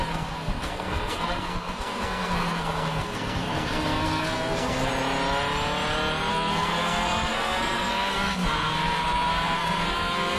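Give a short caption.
Triumph race car's engine heard from the open cockpit, pulling hard up through the gears in several rising runs with a brief break at each upshift.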